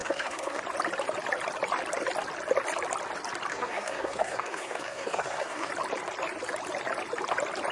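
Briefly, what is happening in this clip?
Flowing water of a small stream, trickling and babbling steadily without a break.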